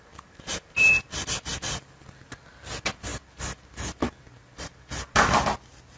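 Wooden graphite pencil scratching across drawing paper in a rapid series of short sketching strokes, the longest about five seconds in.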